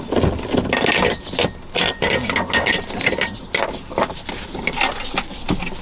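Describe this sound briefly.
Irregular clicks, clinks and knocks of a chrome ratchet and socket being handled while plastic cargo-area trim panels are worked loose.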